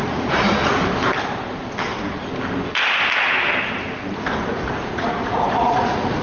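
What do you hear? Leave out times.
Table tennis rally: the ball clicking sharply off the paddles and the table in a back-and-forth run of hits.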